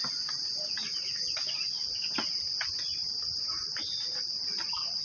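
Insects chirring outdoors: one continuous, steady high-pitched drone, with faint scattered clicks and rustles.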